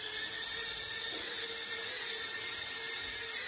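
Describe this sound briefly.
Toy RC quadcopter drone in flight: its small electric motors and propellers give a high-pitched whine whose pitch wavers up and down as the throttle changes.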